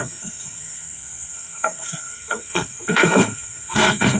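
Crickets trilling steadily and high, under a series of short knocks and rustles from someone moving and handling things, loudest about three seconds in.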